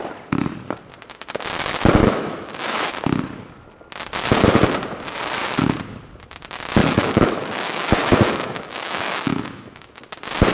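Category 2 firework fan cakes firing in a chained sequence: repeated low launch thuds, each followed by a dense wave of crackling as the crackling stars break. The volleys come about every one to two seconds and swell and fade in turn.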